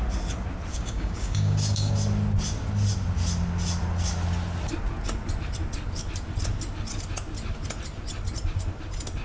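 Grooming scissors snipping through a Samoyed's thick white fur in quick repeated cuts, coming faster and closer together in the second half. A low steady hum sounds for a few seconds near the start.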